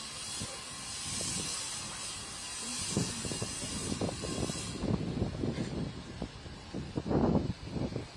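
Street ambience: faint distant voices and scattered small knocks and movement noise, under a steady hiss that cuts off suddenly a little past halfway.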